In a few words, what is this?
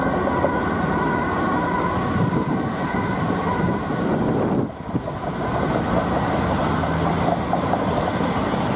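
ambulance siren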